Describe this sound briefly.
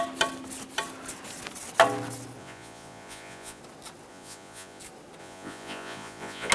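Irregular light metallic clicks and clinks, several with a short ring, as the crankshaft position sensor's mounting bolts are worked out with hand tools.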